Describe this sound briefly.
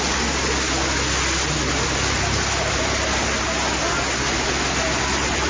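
Steady rushing of floodwater, with a low hum underneath.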